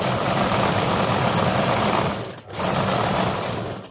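Sewing machine stitching a folded quarter-inch hem straight along a blouse sleeve's edge, in two steady runs with a brief pause about two and a half seconds in; it stops just before the end.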